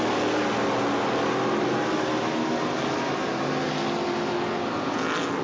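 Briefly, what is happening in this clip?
A field of dirt modified race cars running laps on an oval track.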